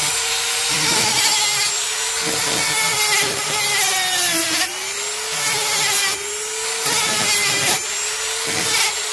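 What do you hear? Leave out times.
Flexible-shaft rotary tool running with a small sanding disc on carved wood: a steady motor whine that keeps dipping and recovering in pitch as the disc bears on the wood, over the rasping hiss of the sanding.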